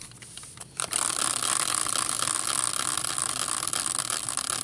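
A hand-spun caster wheel used as a team randomizer knocks as it is set going, then whirs steadily on its axle from about a second in, with a rubbing, scraping hiss.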